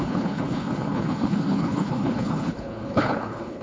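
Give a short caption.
Diesel engine of a Liebherr road-rail excavator running steadily.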